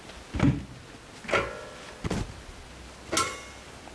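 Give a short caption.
Laundry being pulled out of a front-loading washing machine's stainless steel drum into a plastic basket: about seven irregular knocks and clunks.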